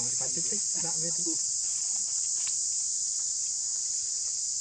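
Steady, high-pitched chorus of insects, unbroken and unchanging throughout.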